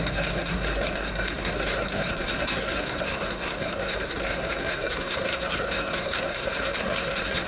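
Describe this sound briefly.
Old ceiling fan running with a fast, steady rattling clatter, the noisy fan that has been left without oil.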